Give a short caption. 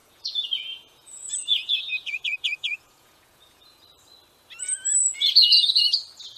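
Small songbirds calling in short bouts.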